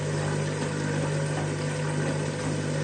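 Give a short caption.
Candy front-loading washing machine taking in water for its next fill: a steady rush of water with a mains hum from the machine while the drum turns the laundry.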